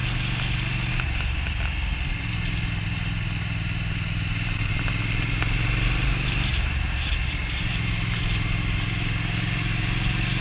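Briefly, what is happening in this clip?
Triumph Thruxton RS's 1200cc parallel-twin engine running under way, heard from on board. The note steps up and down in pitch several times as the bike rides along.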